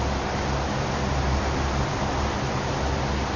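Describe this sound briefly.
Steady hiss with a constant low hum underneath, unchanging throughout.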